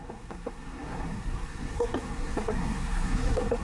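Push-buttons on a ProtoThrottle handheld model-railroad throttle clicking, mostly in quick pairs, several times over, as the locomotive address digits are stepped, over a low background rumble.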